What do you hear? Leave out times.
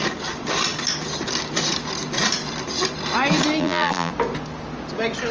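Farrier's steel hand tools working on a freshly shod horse hoof while the nails are clinched and rasped flush: a few separate sharp metallic clicks.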